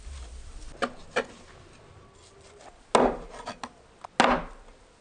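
Cleaver chopping through raw lamb ribs onto a wooden chopping board: several sharp strikes, the two heaviest in the second half. Quieter scraping of the blade along the meat and bone comes between them.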